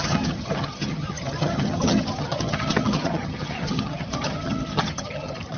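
Many sharp, overlapping clacks and knocks of rattan weapons striking shields and armor in an armored melee, with shouting voices over them.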